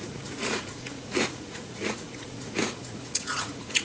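Mouthful of Reese's Puffs cereal being chewed, a string of soft crunches about one every three-quarters of a second, coming quicker near the end.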